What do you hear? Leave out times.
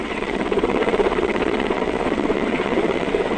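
Sikorsky S-61L twin-turbine helicopter in flight.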